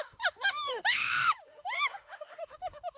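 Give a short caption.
A young child screaming in fright while being chased.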